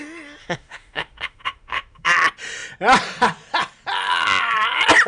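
Podcast intro sting: a rapid run of short clicks and cut-up sound clips with laughing voices, growing denser in the last second and a half before cutting off.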